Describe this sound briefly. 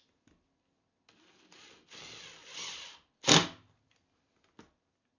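Power driver driving two wood screws into plywood.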